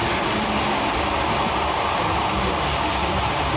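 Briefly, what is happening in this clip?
Model freight train rolling past close by, a steady rumble of its wheels on the track.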